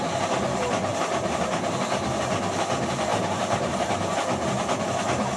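Samba school drum corps (bateria) playing a dense, continuous samba rhythm: deep surdo bass drums pulsing under a thick layer of snares and other small percussion.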